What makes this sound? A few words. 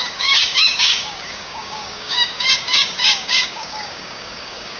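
parakeet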